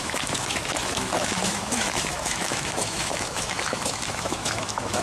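Footsteps of people walking, an irregular run of scuffs and knocks, with faint voices talking in the background.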